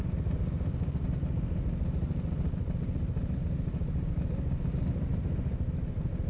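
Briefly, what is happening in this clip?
Rusi Flash GP 150Fi scooter's 150 cc fuel-injected engine idling with a steady low rumble while stopped in traffic.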